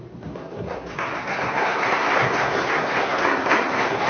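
A congregation applauding. It begins faintly about half a second in and swells to steady clapping by about a second in.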